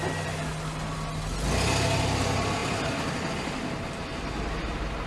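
A car's engine and road noise running steadily, growing louder about two seconds in and then easing back.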